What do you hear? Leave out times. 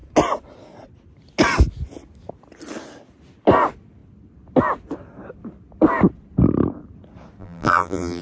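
A man's coughing fit.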